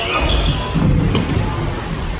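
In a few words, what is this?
footsteps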